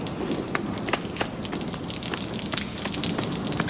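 Soft, quick footsteps on a stone floor, heard as scattered light taps and ticks over a low steady hiss of room ambience.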